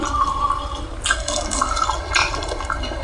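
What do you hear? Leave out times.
A person chewing a mouthful of food close to the microphone, eating by hand.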